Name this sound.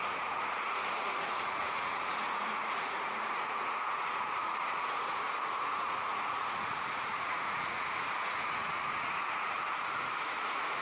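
jet engine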